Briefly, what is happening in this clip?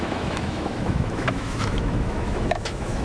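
A vehicle driving on a dirt and gravel road, heard from inside the cabin: a steady road-and-engine rumble with the small crackle of gravel under the tyres.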